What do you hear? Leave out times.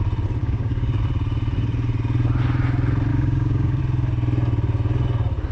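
Royal Enfield Himalayan's single-cylinder engine running as the motorcycle rides along a sandy dirt road.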